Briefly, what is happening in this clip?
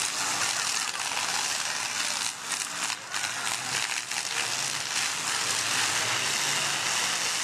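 Many demolition derby cars' engines running at once, a loud, steady wash of engine noise.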